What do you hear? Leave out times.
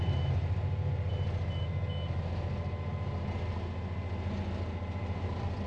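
Big Bud tractor's diesel engine running under load, a heavy steady rumble heard from inside the cab.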